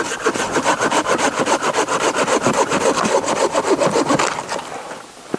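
Two folding pruning saws, a Corona and a Bahco Laplander, cutting through dead branches in quick, even strokes that stop about four and a half seconds in, followed by a couple of faint knocks.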